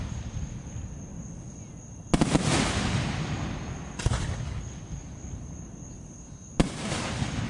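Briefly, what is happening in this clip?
Aerial firework shells bursting.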